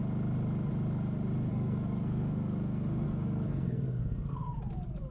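Honda EU2000i inverter generator's single-cylinder four-stroke engine running steadily at idle, idling properly again after its idle jet was reseated. About three and a half seconds in it is switched off, and it winds down with a falling whine.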